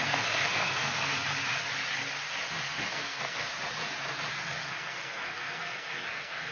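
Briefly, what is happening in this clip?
Hornby OO gauge Class 800 model train running at top speed round the track.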